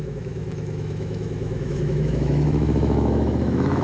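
Chevrolet Impala SS's LS4 V8 engine and exhaust as the car pulls away. The note rises in pitch and gets louder from about two seconds in.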